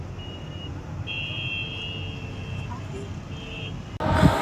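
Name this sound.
beeps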